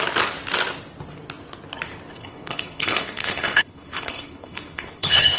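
Plastic piping bag crinkling as it is handled and filled with cream, with a metal spoon scraping against a glass bowl; a loud ringing clink of the spoon on the bowl near the end.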